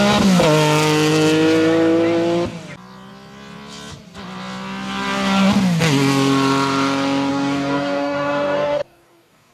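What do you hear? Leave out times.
Racing sports-prototype engines at full throttle in a series of passes, each climbing steeply in pitch and dropping sharply at every upshift as the cars accelerate through the gears.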